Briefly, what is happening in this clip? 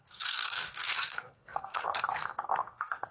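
Spring onion stalks sliced on an upright boti blade: crisp crunching cuts in short irregular bursts with brief pauses between.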